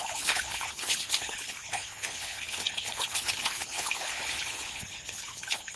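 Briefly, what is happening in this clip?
Water sloshing and trickling as a gold pan of fine gravel is swirled and dipped in a muddy pool, with a steady patter of small splashes as the light material washes over the rim.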